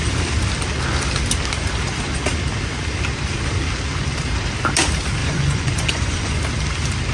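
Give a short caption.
A few sharp clicks and knocks of hands and gear on a metal ladder stand strapped to a tree.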